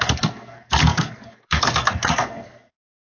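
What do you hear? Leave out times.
Typing on a computer keyboard.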